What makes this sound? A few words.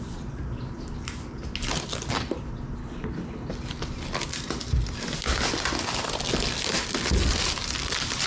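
plastic wrap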